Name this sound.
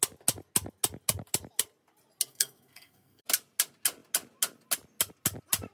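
hammer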